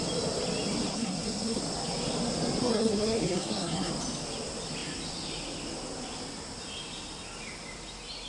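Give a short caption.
Forest ambience: a steady high insect drone with many short bird chirps, over a louder low rumble.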